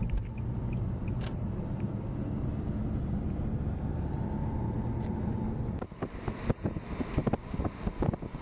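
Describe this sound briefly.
Steady road and engine rumble heard inside a moving car's cabin.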